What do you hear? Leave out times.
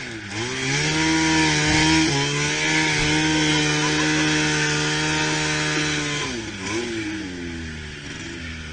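Snowmobile engine under way, revved up and down several times.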